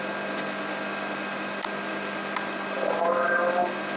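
Steady low electrical hum of a recording setup, with two sharp mouse clicks a little under a second apart near the middle. A short faint warbling sound follows about three seconds in.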